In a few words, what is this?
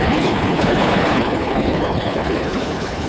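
sea waves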